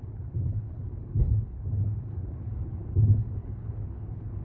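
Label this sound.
car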